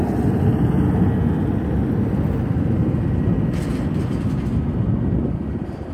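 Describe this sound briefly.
A Boeing 757-2B7's two Rolls-Royce RB211-535E4 turbofans at takeoff thrust: a loud, steady rumble as the airliner rolls, lifts off and climbs away.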